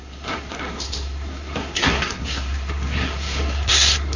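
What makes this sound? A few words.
dog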